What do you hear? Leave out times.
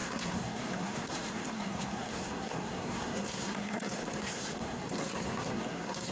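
Pencils and a plastic ruler being handled over a pile of loose pencils: scattered light clicks and rustles as they knock together, over a steady background hiss.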